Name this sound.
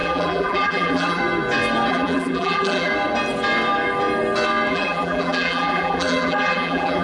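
church bell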